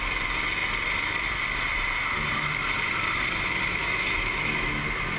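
Racing go-kart engine running at speed, heard from an onboard camera as a steady, noisy drone that changes little.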